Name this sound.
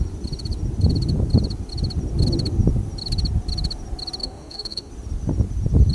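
insect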